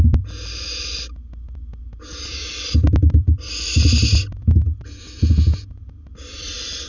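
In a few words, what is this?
barn owl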